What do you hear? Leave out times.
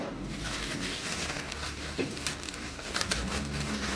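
Clear plastic wrapping crinkling and rustling in gloved hands as a new air filter is unwrapped, with scattered sharp crackles.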